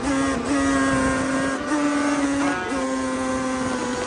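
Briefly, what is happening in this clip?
Yamaha Banshee quad's two-stroke twin engine, big-bored to 421 cc, running hard on the road.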